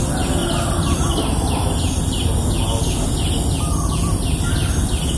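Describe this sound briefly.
Rural morning ambience.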